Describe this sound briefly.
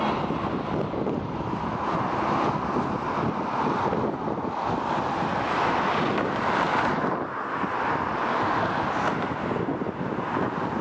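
Road traffic passing: city buses, an articulated bus among them, and cars driving by. Their engine and tyre noise blend into one continuous sound that swells and fades as each vehicle goes past.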